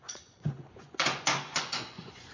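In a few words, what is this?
hand tools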